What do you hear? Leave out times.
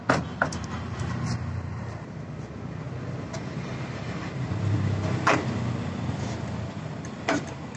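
Plastic trim clips of a Hyundai Santro's front door panel snapping loose as the panel is pried off the door: several sharp snaps, two close pairs early on and two single ones later, over a steady low hum of traffic.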